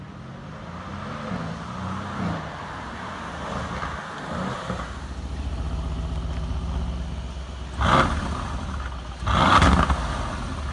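Mercedes-AMG C63 S saloon's twin-turbo V8 rising in pitch as the car drives up, then idling steadily, revved twice in short blips about two-thirds of the way in and near the end.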